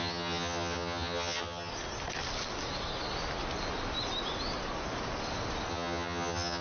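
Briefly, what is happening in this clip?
Forest ambience: a steady hiss with small birds chirping.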